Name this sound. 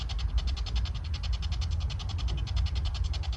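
spirit box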